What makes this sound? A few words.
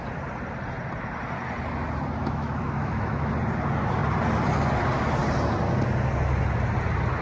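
road traffic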